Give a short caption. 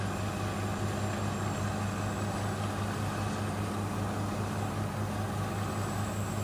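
Water-well drilling rig's engine running steadily under a loud hiss of air and cuttings blowing from the borehole.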